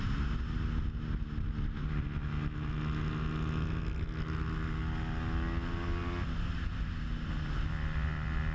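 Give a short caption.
Bajaj Pulsar 200's single-cylinder four-stroke engine, stock but fitted with an aftermarket exhaust, running hard on track. The revs drop and climb again several times through gear changes and corners.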